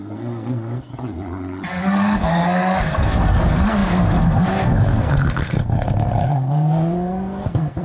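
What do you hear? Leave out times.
Rally cars at racing speed, one after another: engines revving hard, the pitch climbing through each gear and dropping on each shift and lift-off. The sound changes abruptly several times as it switches from one car to the next, including a Mitsubishi Lancer Evolution on gravel.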